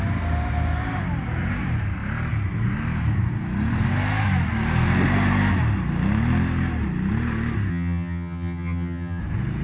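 Quad bike (ATV) engine being revved up and down over and over, its pitch rising and falling about once a second as it is throttled on and off while riding.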